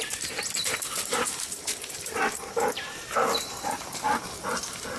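A dog whimpering in short repeated cries, a few each second.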